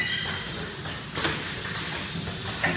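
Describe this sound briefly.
Pneumatic automatic bag-filling machine running: a steady hiss of compressed air.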